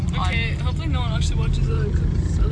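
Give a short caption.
Steady low rumble of a car driving, heard inside the cabin from the back seat, under talking.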